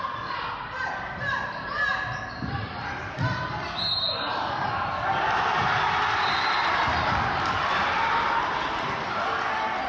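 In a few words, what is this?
basketball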